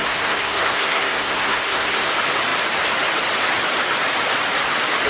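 Steady, even hiss of rain, cutting in abruptly just after the start.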